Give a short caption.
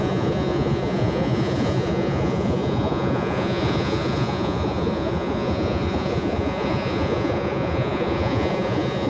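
Diesel locomotives of a coal train running under power, a steady low engine drone at a constant pitch with wheel and rail noise above it, slowly fading as the train moves away.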